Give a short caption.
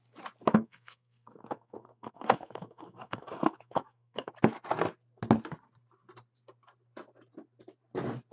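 A sealed cardboard trading-card hobby box being torn open by hand: crackling, tearing wrapper and cardboard in irregular bursts, with sharp taps and handling knocks. A faint steady hum runs underneath.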